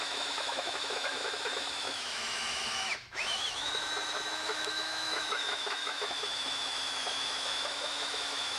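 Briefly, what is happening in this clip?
DeWalt 18V cordless drill running at low speed.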